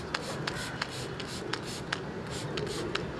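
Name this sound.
spray bottle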